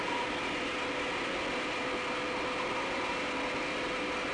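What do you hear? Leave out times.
Steady, unchanging hiss of a television tuned to blank static, with a constant hum running under it.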